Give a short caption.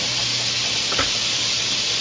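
Steady sizzling hiss of butter heating in a hot frying pan, with a few faint clicks.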